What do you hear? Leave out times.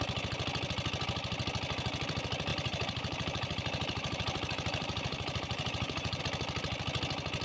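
Engine of a water pump running steadily at a constant speed, driving high-pressure hoses for hydraulic tin mining, with the hiss of water jets spraying onto the mud.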